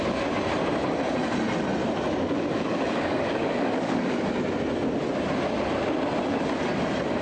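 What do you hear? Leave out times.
Union Pacific freight train cars rolling past at close range: a steady rumble and clatter of steel wheels on the rails.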